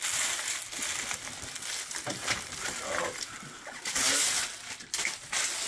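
Plastic packing wrap crinkling and rustling as it is pulled off and out from under a 3D printer, loudest about four seconds in.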